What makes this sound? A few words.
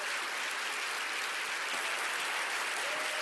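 applause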